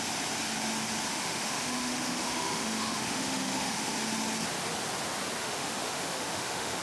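A large show fountain's water jets spraying and splashing back into the basin: a steady rush of falling water.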